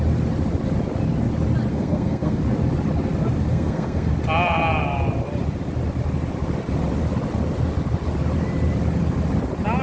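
Motorboat engine running steadily, with wind buffeting the microphone. A brief voice cuts in about four and a half seconds in.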